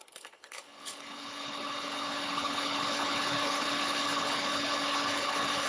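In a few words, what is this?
line boring machine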